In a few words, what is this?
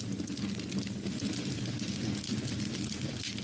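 crackling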